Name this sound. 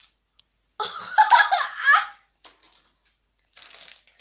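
laughter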